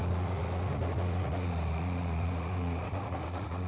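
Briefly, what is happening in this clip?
Tractor-pull tractor's diesel engine hauling a weight-transfer sled. It starts at a low, pulsing run.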